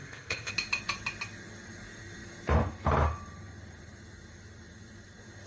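A ceramic bowl tapped lightly against the rim of a kitchen sieve about eight times in quick succession, clinking, to knock out the last flour. Then, about halfway through, two loud knocks close together as the bowl is set down on the worktop.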